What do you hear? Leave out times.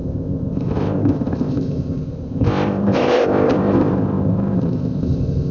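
1999 Chevrolet Camaro Z28's 5.7 L LS1 V8 idling steadily on a cold-start warm-up through an SLP Loudmouth 1 exhaust.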